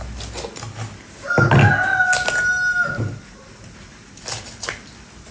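A rooster crows once, a long held call of about a second and a half. Around it come soft clicks and taps of a knife cutting through the joints of a raw goose on a wooden board.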